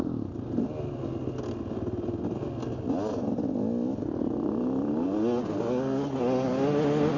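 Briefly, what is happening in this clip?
Several motocross bikes' engines idling and being blipped, their revs rising and falling over one another.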